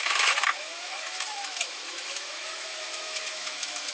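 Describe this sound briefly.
Small metal parts and hand tools clinking and clicking: irregular sharp clicks and rattles as bolts and tools are handled.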